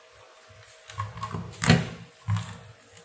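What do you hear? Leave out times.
Test leads, alligator clips and multimeter probes being handled on a workbench: scattered clicks, taps and rubbing.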